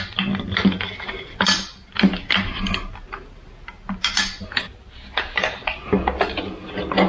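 Irregular faint clicks and light knocks of a DPMS Panther AR-15 being handled as the lower receiver is closed onto the upper and the takedown and pivot pins are pushed back in, with a few sharper clicks among them.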